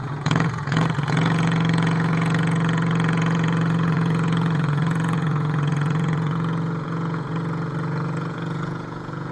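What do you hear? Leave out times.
Wheel Horse garden tractor engine running steadily as the tractor drives over snowy ground.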